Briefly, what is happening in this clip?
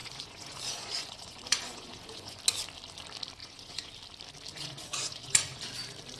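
Food frying in a pan with a steady sizzle while it is stirred, the utensil knocking sharply against the pan a few times.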